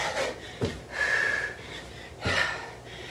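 A woman breathing hard during squat jumps, with short forceful exhales and one whistly breath. Dull thuds of her sneakers landing on an exercise mat come about every second and a half.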